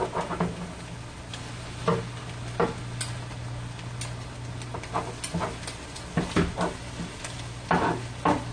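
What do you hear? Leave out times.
A metal spoon scraping and tapping irregularly against the bowl and pan as crab-stick, vegetable and egg batter is spooned into a frying pan, with faint sizzling of the batter frying underneath.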